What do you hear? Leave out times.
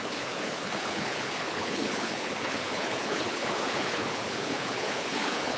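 Steady rush of splashing, churning water in an indoor swimming pool with swimmers in the lanes.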